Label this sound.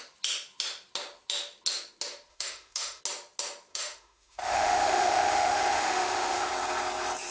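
hammer wedge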